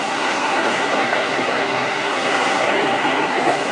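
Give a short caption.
KRL Commuterline electric commuter train running past at close range: wheels clatter over rail joints with steady whining and squealing tones over the rumble.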